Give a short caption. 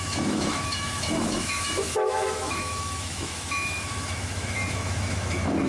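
Amtrak California cab car's K5LA air horn sounding several short and long blasts over a steadily ringing bell as the train departs.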